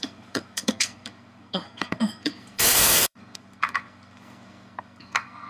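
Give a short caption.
Sparse sharp clicks.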